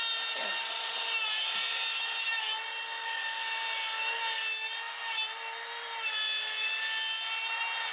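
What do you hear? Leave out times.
Makita 18V cordless trim router with a straight bit running at a steady high whine while it cuts a circular groove into solid wood, the bit chewing through the timber a few millimetres per pass as the router is swung around on a pivoting circle-cutting arm.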